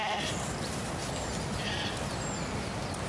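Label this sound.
sheep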